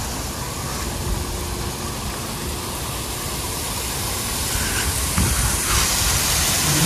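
Water wall fountain: water sheeting down textured stone panels and splashing at the base in a steady rush, over a low rumble. It grows louder in the last couple of seconds.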